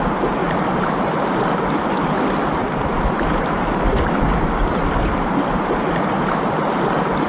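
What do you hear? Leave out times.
Steady rush of shallow river current flowing close to the microphone.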